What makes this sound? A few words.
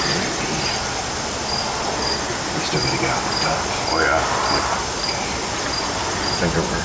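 cricket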